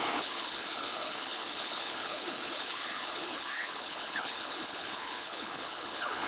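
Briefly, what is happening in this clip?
Handheld power tool grinding on electric motor parts, a loud hissing grind.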